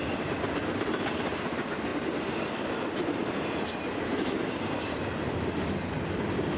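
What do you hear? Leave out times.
Double-stack intermodal freight train rolling past close by: a steady, loud rumble of steel wheels on the rails, with a few brief high wheel squeals.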